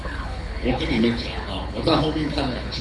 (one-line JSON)
{"title": "石城復興宮, Dongshi Dist., Taichung City - Community party", "date": "2017-11-01 19:53:00", "description": "Community party, traffic sound, Binaural recordings, Sony PCM D100+ Soundman OKM II", "latitude": "24.29", "longitude": "120.79", "altitude": "290", "timezone": "Asia/Taipei"}